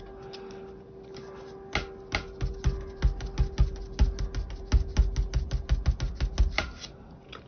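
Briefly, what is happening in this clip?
Foam ink blending dauber dabbing ink through a plastic stencil onto paper.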